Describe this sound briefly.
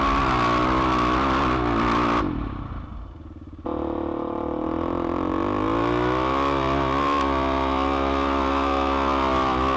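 ATV engine revving under load as the quad climbs a steep dirt hill, pitch rising and falling with the throttle, with brief let-offs a few times.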